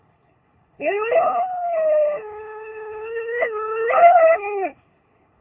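A dog howling: one long howl of about four seconds starting about half a second in, held at a fairly steady pitch, rising briefly near the end before trailing off.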